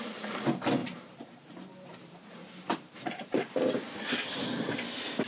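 Handling knocks and clicks as a light is plugged in and switched on, a few sharp clicks spread out with faint fumbling between them and the loudest click near the end, as the light comes on.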